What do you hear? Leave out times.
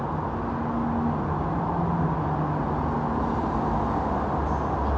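Steady vehicle rumble with a faint engine hum that comes and goes.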